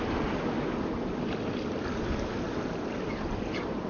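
Sea surf washing against and around the rocks of a jetty: a steady rush of breaking waves, with a few faint clicks over it.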